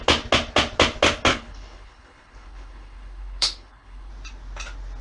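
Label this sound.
hammer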